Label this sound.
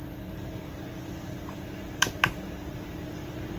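inline fan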